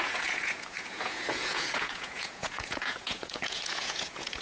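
Rustling handling noise with scattered light clicks, as gear is fumbled with in the dark; no engine is running.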